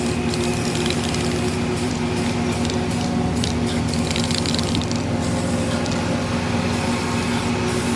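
Aerosol can of Rust-Oleum camouflage spray paint hissing as it sprays, in a string of passes with short breaks between them. A steady low hum runs underneath.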